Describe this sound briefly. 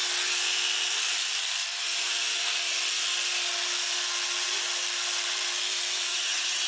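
Corded electric dog clippers running steadily while clipping a cocker spaniel's coat, a constant motor buzz over a hiss, the hum wavering briefly a few times as the blade works through the fur.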